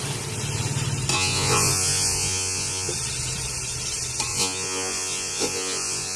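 Onions and tomatoes sizzling in oil in a large aluminium pot while being stirred with a perforated metal spatula, with a few clicks and scrapes of the spatula against the pot.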